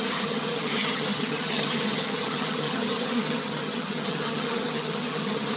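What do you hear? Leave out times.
Many honey bees buzzing at a busy hive entrance as foragers fly in and out: a steady, close hum that swells and fades slightly as bees pass.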